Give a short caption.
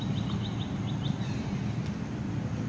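Outdoor ambience with a steady low rumble.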